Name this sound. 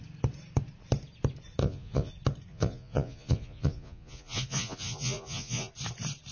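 grinding stone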